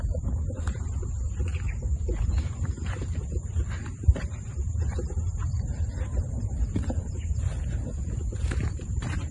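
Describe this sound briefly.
Footsteps and brushing through tall grass and scrub.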